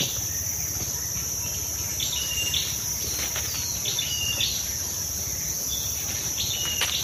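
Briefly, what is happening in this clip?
Forest ambience: a steady, high-pitched drone of insects, with scattered short chirps and faint rustling footsteps in dry leaf litter.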